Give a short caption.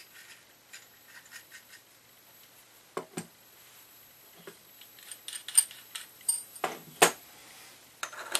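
Small brass plumbing fittings being handled on a copper pipe while a radiator valve is fitted: irregular metallic clicks, clinks and taps.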